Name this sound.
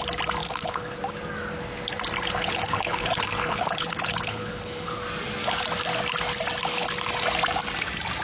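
water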